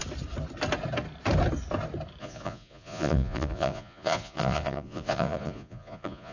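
The lower dash trim panel of a 1979 Ford Capri being worked loose and pulled down from under the steering column: a run of irregular knocks and clatters. The loudest knocks come about one and a half seconds in and again near four and a half seconds.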